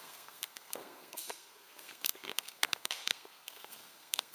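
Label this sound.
clicks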